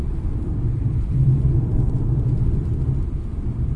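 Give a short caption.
A car travelling at highway speed, heard from inside.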